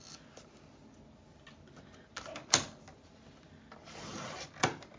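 Sliding paper trimmer cutting the edge of a sheet of book paper: two strokes of the blade carriage scraping along the rail, each ending in a sharp click at the end of travel, the first about two and a half seconds in and the second near the end.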